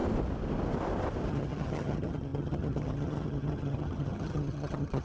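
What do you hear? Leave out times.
Storm wind buffeting the microphone.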